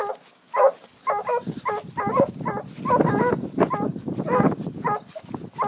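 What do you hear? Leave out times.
Two Porcelaine scent hounds on long leads giving voice on a wild boar's trail.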